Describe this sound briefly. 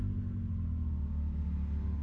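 Can-Am Maverick X3's turbocharged three-cylinder engine heard from the cab, running under load as the UTV crawls along a muddy trail, its pitch rising and dipping repeatedly with the throttle.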